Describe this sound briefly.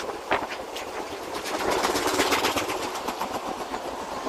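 Freight train wagons rolling past on the track, their wheels clattering over the rail joints with a steady run of clicks.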